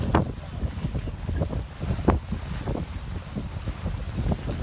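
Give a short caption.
Wind buffeting the microphone in uneven gusts aboard a schooner under sail, over the wash of the sea.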